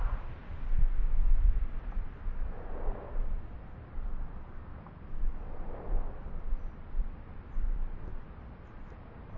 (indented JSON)
{
  "title": "Biblioteca di Fagnano Olona, Parco - Library small park, highway in the distance",
  "date": "2020-01-04 11:24:00",
  "description": "Recorded with a Zoom H6, XY capsule, 90°",
  "latitude": "45.67",
  "longitude": "8.87",
  "altitude": "258",
  "timezone": "Europe/Rome"
}